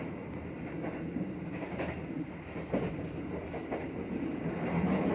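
Passenger train running along the line, heard from inside a carriage by the door: a steady rumble of wheels on rails with a few sharp knocks in the middle.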